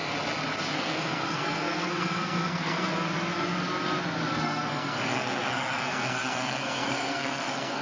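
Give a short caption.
A pack of Yamaha cadet-class two-stroke racing kart engines running past together, many overlapping engine notes rising and falling in pitch as the karts accelerate and lift.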